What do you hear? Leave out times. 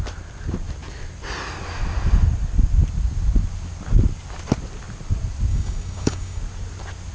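Wind buffeting a body-worn camera's microphone.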